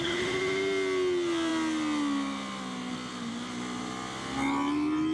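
Sport motorcycle engine under way. Its note eases down for about two seconds as the throttle comes off, then climbs again as it accelerates, over wind and road noise.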